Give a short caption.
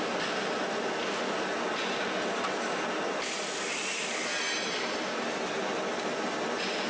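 CDH-210F-2 handkerchief tissue machine line running with a steady, loud mechanical din.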